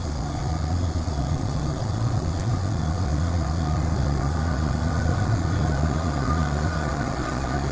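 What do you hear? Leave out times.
Low rumble of an approaching diesel freight locomotive, slowly building.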